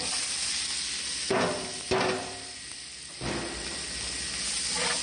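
Hot oil with cumin seeds sizzling in a steel pot as shredded cabbage, carrot and green pepper are tipped in and stirred, with a couple of sharp knocks of the spatula against the pot about one and a half seconds in and the sizzle surging again a little later.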